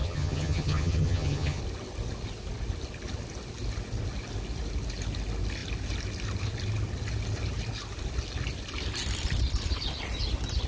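Water from a garden hose trickling across muddy soil into a puddle, with a dog lapping and splashing at it, the small wet ticks busier near the end. A low rumble runs underneath.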